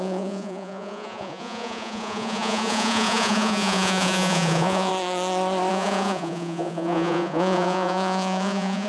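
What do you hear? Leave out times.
Rally cars at full speed, one after another. First a Volkswagen Polo R5's engine revs up and down through the gears and climbs in a long pull.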